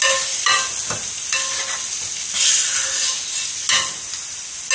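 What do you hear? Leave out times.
A spatula scraping and knocking against a frying pan as fried potato cubes are tipped out into a glass bowl, several knocks leaving the metal pan ringing briefly. Under them, a faint sizzle from the still-hot pan fades away.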